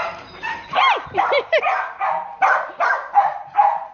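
Dogs barking and yipping. About a second in come a few high yips that rise and fall in pitch, then a quick run of barks at roughly three a second.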